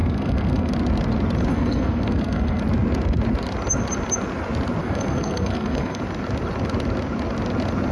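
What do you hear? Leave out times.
Wind buffeting the microphone over the low rumble of a small open vehicle rolling along pavement.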